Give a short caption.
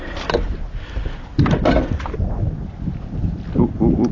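Wind and water noise on a small fishing boat, a steady low rumble, broken by a few sharp knocks of gear being handled.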